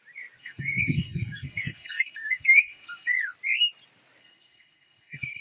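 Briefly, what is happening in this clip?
Songbirds singing: long, varied warbling phrases broken by short pauses. A few low rumbles come in between them.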